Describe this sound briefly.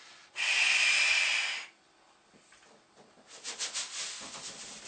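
A latex punchball balloon being blown up by mouth: eight long, forceful breaths blown into it, with a shorter, quieter intake of breath between each.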